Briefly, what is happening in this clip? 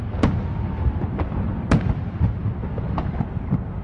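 Fireworks display: aerial shells going off one after another, frequent sharp bangs over a continuous low rumble.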